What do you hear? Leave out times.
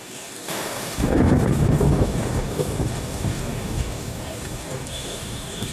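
Water from a homemade pump-fed tiered plastic fountain streaming off the plate rims and pattering into the tub below, like rain.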